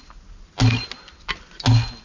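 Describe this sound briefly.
Hatchet chopping into a debarked log to cut a notch.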